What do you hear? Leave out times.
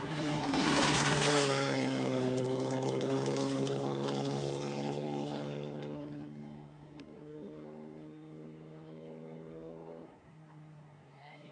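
Rally cars driven flat out on gravel, engines held high in the revs with sudden pitch jumps at gear changes, and a hiss of gravel and tyres as they pass.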